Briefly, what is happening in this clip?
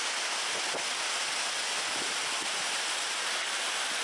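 A tall waterfall pouring down stepped rock ledges.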